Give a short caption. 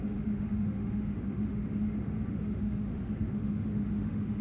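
Boeing 777 cabin noise while taxiing: a steady engine drone with a low, even hum, heard from inside the cabin.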